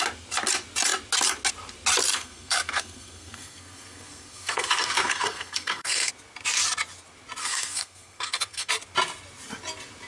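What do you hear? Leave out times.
Electric drill with a paddle mixer stirring cement-based tile adhesive in a bucket: a short run.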